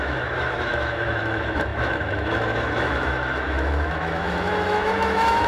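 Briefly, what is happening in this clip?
Superstox oval race car's engine heard from on board, running hard under racing load.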